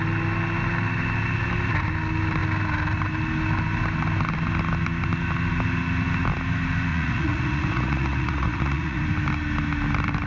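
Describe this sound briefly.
Race car engine heard on board at high revs, its pitch climbing and dropping sharply several times as it changes gear, with wind rush over it.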